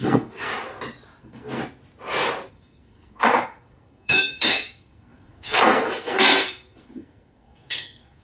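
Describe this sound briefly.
Plates, cutlery and jars being set down and moved about on a wooden table: a string of short, irregular clinks and knocks.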